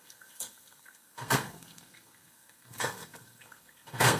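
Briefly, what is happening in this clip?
Scattered knocks and clatter of dishes.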